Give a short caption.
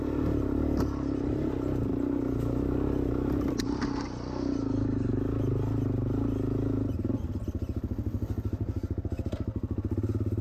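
Dirt bike engine running as the bike is ridden, its pitch shifting with the throttle.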